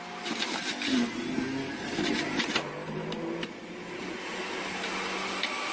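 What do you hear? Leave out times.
Electric juicer running as celery stalks and Chinese cabbage are pressed down its feed chute with the pusher.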